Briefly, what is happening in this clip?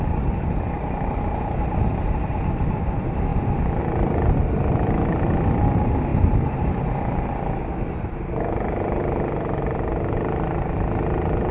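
Go-kart engine running hard, heard from on board the kart, its pitch dipping and climbing again several times as the throttle is lifted and reapplied through the corners.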